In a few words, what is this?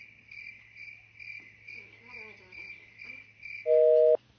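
cricket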